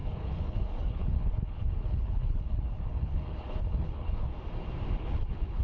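Distant rumble of an Airbus A340-300's four CFM56 jet engines at takeoff power on the takeoff roll, with a faint steady whine, under loud gusty wind buffeting the microphone.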